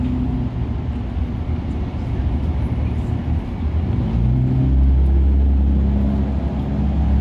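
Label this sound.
diesel locomotive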